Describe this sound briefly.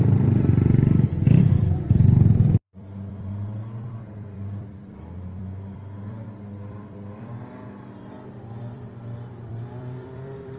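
Suzuki Jimny off-road engines.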